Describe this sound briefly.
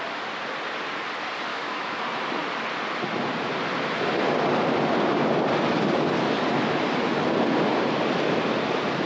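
Thunderstorm noise.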